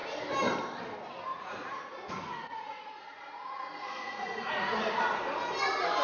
Soundscapes > Indoors
4- Crianças brincando na escola - Kids playing on school (brazilian portuguese)
Áudio gravado no Colégio Objetivo de Botafogo, na cidade do Rio de Janeiro (Rua Álvaro Ramos, n° 441) no dia 6 de outubro de 2022. Gravação originalmente feita para o documentário "Amaro: O Colégio da Memória", sobre o vizinho Colégio Santo Amaro, que fechou durante a pandemia. Áudio curto, testando volume de captação, de crianças brincando e conversando, relativamente perto do microfone. Vozes de adultos (inspetores) aparecem ocasionalmente. Foi utilizado o gravador Zoom H1N. // Audio recorded at the Objetivo School in the Botafogo neighborhood, in Rio de Janeiro, on the october 6th, 2022. Recording originally made for the brazilian documentary feature film "Amaro: The School in Our Memory", which tells the story of the Santo Amaro School, also located in Botafogo, but closed during the pandemic. Short audio, testing the recording volume. Children talking and playing on school yard, relatively close to the microphone. Made with Zoom H1N's internal mics.